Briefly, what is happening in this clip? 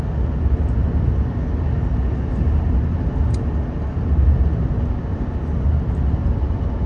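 Steady low road and engine rumble inside the cab of a truck towing a fifth-wheel RV on the highway.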